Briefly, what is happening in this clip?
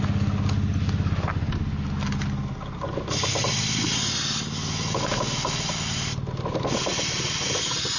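Aerosol lubricant spray hissing in three long bursts with short breaks, sprayed onto a motorcycle's side-stand pivot, with light clicks of the metal stand between.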